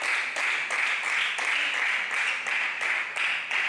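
Spectators clapping in unison at a steady rhythm of about three claps a second.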